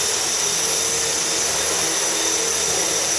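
Electric radio-controlled model helicopters running: a steady high-pitched motor whine over the rush of the spinning rotors.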